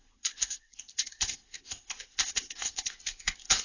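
Typing on a computer keyboard: a run of quick, irregular, faint keystrokes that begins a little under half a second in.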